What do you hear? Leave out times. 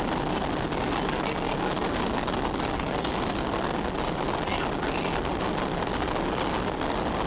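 MBTA Red Line subway train running through a tunnel, heard from inside the car: a loud, steady rumble of wheels on rail and running gear.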